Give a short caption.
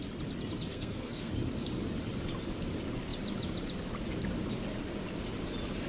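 Birds singing, short chirps and fast twittering trills, over a steady low rumbling background.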